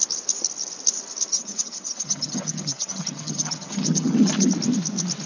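Meadow insects, crickets and grasshoppers, chirping: a fast, dense, high-pitched clicking that keeps up without a break.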